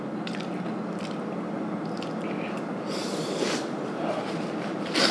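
Paper tissue rustling as it is grabbed and pressed against the face. A short sharp rustle or sniff comes near the end. Small clicks and a faint steady hum run underneath.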